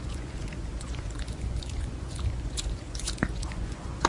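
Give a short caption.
A Shih Tzu chewing and gnawing: faint, scattered wet clicks and small crunches from its mouth.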